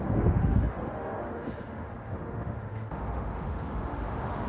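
Outdoor rumble of wind on the phone's microphone mixed with road traffic, with a louder gust about half a second in.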